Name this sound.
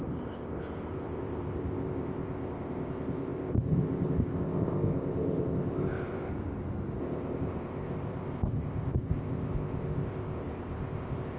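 fireworks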